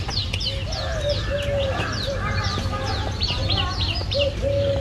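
Many small birds chirping in a dense chorus of quick, downward-sliding high chirps, with a repeated short low note underneath.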